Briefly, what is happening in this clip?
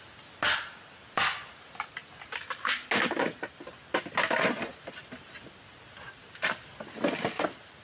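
Machete blade chopping bamboo poles.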